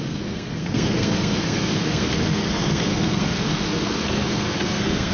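Steady rain falling on a garden, with scattered drop ticks. The rain grows louder about a second in, when a faint steady low hum also comes in under it.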